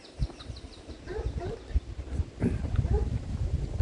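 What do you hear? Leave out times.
Footsteps and wind rumble on the microphone of someone walking along a paved road.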